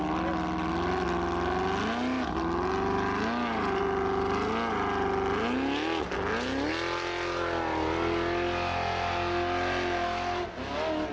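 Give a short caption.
Formula Offroad buggy's engine revving up and falling back over and over under heavy load as it claws up a steep, loose dirt hill.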